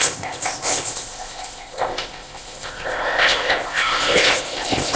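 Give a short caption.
Decorated Christmas tree rustling, its branches and hanging baubles clinking as it is pawed and pushed.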